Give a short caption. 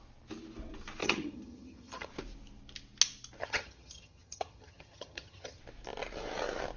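A cardboard trading-card hanger box being handled, with scattered taps and rustles.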